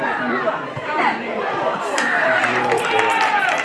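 Several voices shouting and calling over one another across a football pitch, with a cluster of sharp clicks in the second half.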